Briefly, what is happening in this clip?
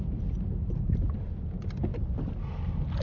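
Water lapping against a kayak hull over a low steady rumble, with scattered small clicks and taps from handling line and gear.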